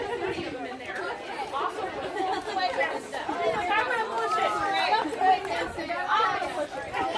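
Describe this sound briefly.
Overlapping chatter of several children and adults talking at once, with no single clear voice.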